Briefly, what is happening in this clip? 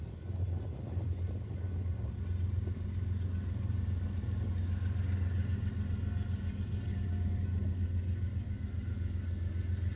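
BNSF freight train's GE diesel locomotives passing close by and sounding the air horn.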